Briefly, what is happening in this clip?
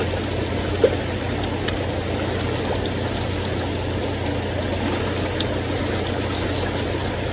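Steady rushing of fast-flowing river water.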